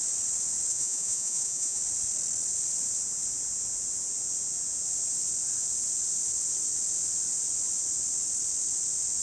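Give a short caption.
Orange cicada singing: one continuous, high-pitched, unbroken buzz that holds steady throughout.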